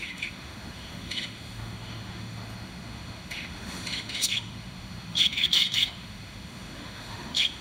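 Caged budgerigars chirping in short, scattered calls, with a quick run of four loud chirps around the middle and a single chirp near the end.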